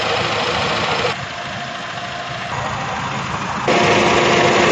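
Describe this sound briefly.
Hyundai i10 1.1 four-cylinder petrol engine running at idle.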